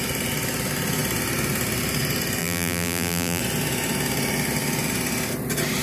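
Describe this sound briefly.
Canon LiDE 210 flatbed scanner's carriage motor running steadily as it drives the scan head across a page during a scan.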